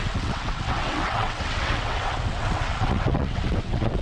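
Wind rushing and buffeting over the microphone, mixed with snowboard bases and edges sliding and scraping over packed snow as the riders carve downhill at speed. It is a loud, steady rush with a fluttering low rumble.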